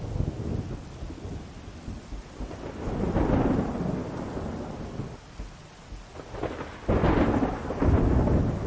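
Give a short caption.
Steady rain falling through a thunderstorm, with several rolls of thunder that swell and fade.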